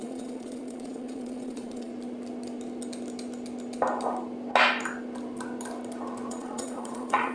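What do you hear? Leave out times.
Wire whisk beating a thick yogurt-and-labneh dressing in a bowl: a fast run of light clicks and scrapes against the bowl, over a steady hum.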